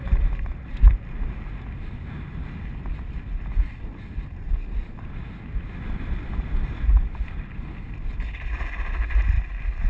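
Mountain bike rolling down a rough gravel dirt track, heard through a GoPro Hero 2's camera microphone: a steady rumble of tyres on stones and wind on the microphone, with low thumps from bumps, the loudest about a second in. Near the end a brighter gravel hiss rises for a second or so.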